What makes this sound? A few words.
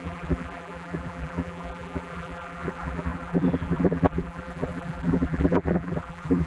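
wind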